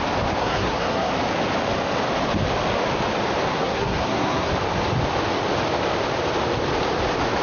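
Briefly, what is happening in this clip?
Steady, loud rush of a mountain stream cascading over boulders below a waterfall, with wind buffeting the microphone.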